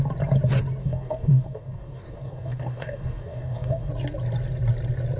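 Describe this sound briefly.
Underwater sound as picked up by a submerged camera: muffled water rushing over a steady low hum.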